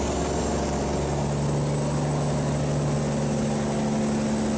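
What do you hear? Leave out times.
Diesel engine of a loaded sand barge running steadily as the barge passes close by.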